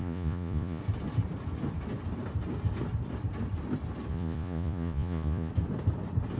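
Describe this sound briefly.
Stone jaw crusher running under load, its jaws knocking and grinding as they break rock, a continuous dense clatter of impacts.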